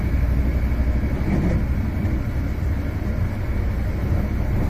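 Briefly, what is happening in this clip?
Steady low rumble of an InterCity passenger coach running along the line, heard from inside the coach: wheels on rails and the running gear, with no breaks or sudden knocks.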